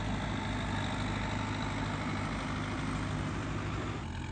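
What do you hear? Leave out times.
Heavy diesel engine of earthmoving machinery running steadily under work.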